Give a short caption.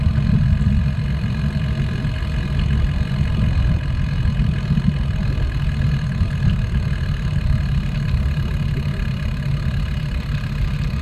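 Wind rumbling over the microphone of a camera on a moving bicycle: a steady low rumble with no break.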